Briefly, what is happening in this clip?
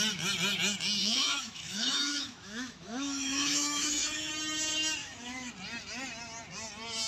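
Radio-controlled racing boat engines running at high revs, their pitch sweeping up and down again and again as the boats throttle and turn.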